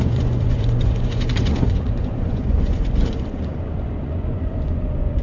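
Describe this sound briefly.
Inside a Daewoo FX116 coach under way: its rear-mounted Doosan DL08S turbocharged inline-six diesel and the tyres on a wet road make a steady low rumble.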